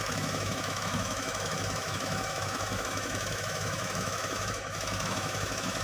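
Mini excavator's diesel engine running steadily close by.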